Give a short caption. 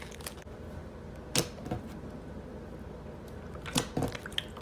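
Hardened coating on a ball of modelling clay cracking and crinkling as thumbs press into it and pull it apart, in irregular bursts of sharp crackles.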